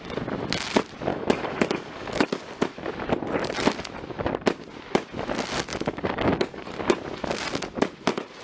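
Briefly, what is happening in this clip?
Fireworks display: aerial shells bursting in a continuous barrage, many sharp bangs in quick succession with no break.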